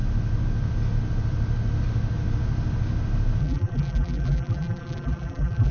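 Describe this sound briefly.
Steady low hum and rumble of running machinery or fans, even throughout, with a faint steady high-pitched tone above it.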